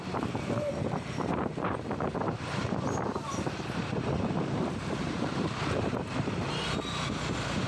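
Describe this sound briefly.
Riding a motor scooter in town traffic: steady engine and road noise with the hum of surrounding vehicles. A vehicle horn ends just as the sound begins.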